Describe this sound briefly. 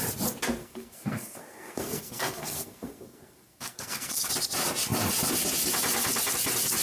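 Dry pastel stick scraping and rubbing across paper on a board.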